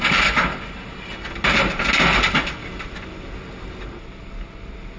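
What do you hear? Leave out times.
Steel sheet piles scraping and knocking against each other and against an excavator's grab as a pile is set onto a stack. It comes in several separate squealing scrapes.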